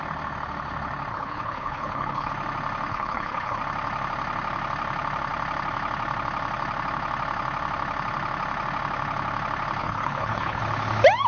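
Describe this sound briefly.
Fire engine responding with its siren sounding steadily over the rumble of its diesel engine as it rolls out of the bay.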